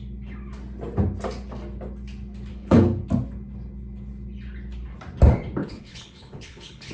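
Refrigerator door being swung shut with a loud thud about five seconds in, after a few knocks and rattles of things being taken from inside it. A steady low hum stops just before the thud.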